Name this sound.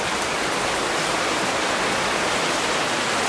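rain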